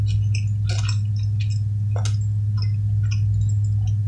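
Eating sounds: chewing and soft mouth noises with scattered small clicks of a plastic fork picking through food on a plate, over a steady low hum.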